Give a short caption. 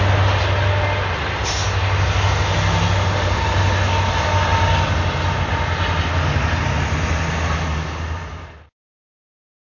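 Freight train rolling slowly past: a steady rumble of the locomotive engines and the wheels on the rails, with short high wheel squeals on the curve.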